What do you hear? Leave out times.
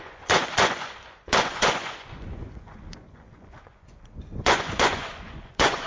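A 9mm Smith & Wesson M&P Pro pistol fired in quick double-taps: about twelve shots in six pairs.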